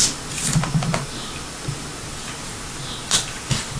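Clear acrylic stamp block clicking and tapping as a small rubber stamp is inked on an ink pad and pressed onto card stock on a wooden table. Two sharp clicks, one just after the start and one about three seconds in, with a few fainter taps between.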